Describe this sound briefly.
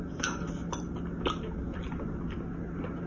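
A person chewing a mouthful of tteokbokki, the chewy Korean rice cakes in a cheese sauce, faint and close to the microphone.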